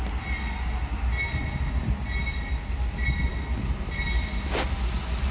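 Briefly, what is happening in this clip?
Norfolk Southern GE diesel freight locomotives approaching and rolling past.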